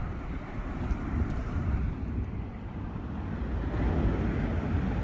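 Steady road and engine noise of a slowly moving car, with wind buffeting the microphone, growing a little louder near the end.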